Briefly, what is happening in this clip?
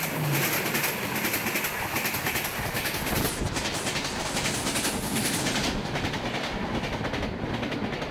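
A WAP-7 electric locomotive's horn sounds as the superfast train approaches on the adjacent track: one held blast.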